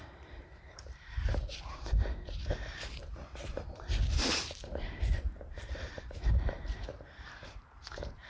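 Handling noise from a camera being picked up and carried across a yard: irregular low bumps and rustles, with a louder rustle about halfway through, along with footsteps on grass and dry leaves.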